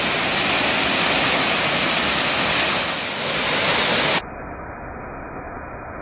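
Waterfall's falling water, a steady full rush. About four and a half seconds in it cuts abruptly to a quieter, duller rush.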